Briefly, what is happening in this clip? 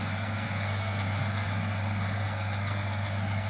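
Farmall 656 tractor engine running steadily while pulling a small square baler through a windrow of hay. It grows gradually louder as the tractor comes closer.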